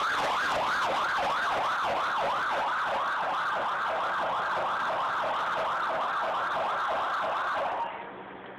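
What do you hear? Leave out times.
Loud emergency-vehicle siren in a rapid yelp, its pitch cycling quickly up and down.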